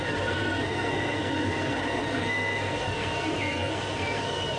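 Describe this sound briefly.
Creality CR-10 3D printer running a print: its stepper motors whine in shifting pitches as the head and bed move, over a steady hum with a fixed tone beneath.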